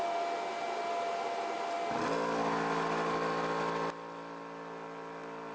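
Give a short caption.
Benjamin ReCharge high-pressure PCP compressor running as it pumps air into a scuba cylinder.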